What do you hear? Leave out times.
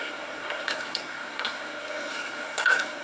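Kitchen food preparation.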